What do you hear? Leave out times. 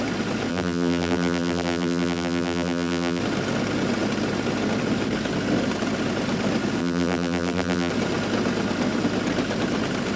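Fiat 665C Montagna crawler tractor's three-cylinder 3.5-litre diesel engine running steadily while the tractor drives along, heard up close from the driver's seat, with a steady high-pitched whine over the engine note.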